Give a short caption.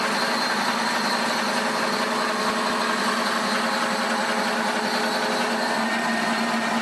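Electric animal feed crumbler running steadily under load while it crushes feed, giving a loud, even machine hum with a few held tones.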